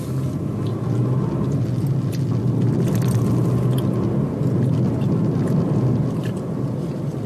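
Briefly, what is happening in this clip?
Car engine and tyre noise heard from inside the cabin.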